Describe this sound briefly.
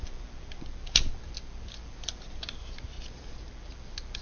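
Scattered light plastic clicks and taps from a DJI Osmo Action camera and its plastic mount pieces being handled.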